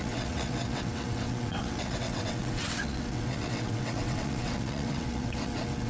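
Pencil scratching on paper in many short, faint strokes as numbers on a drawn clock face are gone over to darken them.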